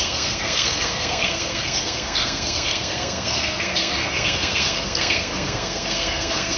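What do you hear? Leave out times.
Wet cheese curd and whey being handled: irregular splashing, squelching and dripping as curd is scooped out of whey and pressed into a nylon stocking, over a faint steady hum.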